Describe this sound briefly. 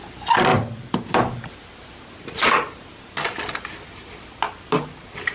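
Scattered knocks, taps and short rustles of objects being handled: a tablet in its folio case is picked up off a wooden shelf, and things are put into a zippered shoulder bag. The strikes come irregularly.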